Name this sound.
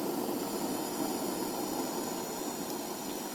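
gas burner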